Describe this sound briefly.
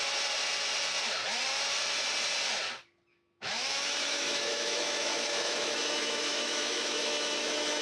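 Electric mini chopper (motor unit on a plastic bowl) running, blending a liquid marinade.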